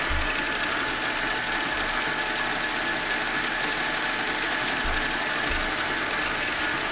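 Victor metal lathe running at a steady speed with a steady whine, spinning a sintered bronze bushing in a collet chuck while a chamfering tool cuts its edge. It starts at once and shuts off near the end.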